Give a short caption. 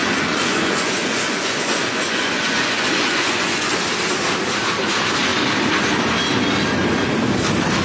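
Freight train passing a grade crossing.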